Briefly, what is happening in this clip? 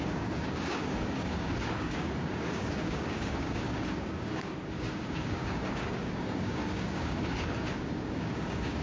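Freight train of BTPN tank wagons rolling past close by: a steady, loud rumble with a rapid clatter of wheels over the rail joints.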